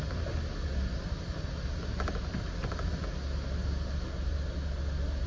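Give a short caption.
Scania N94UD double-decker bus heard from inside while it drives.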